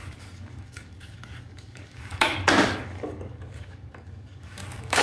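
Cardboard-and-foam packaging being handled during an unboxing: two loud rustling scrapes, one about two seconds in and another near the end.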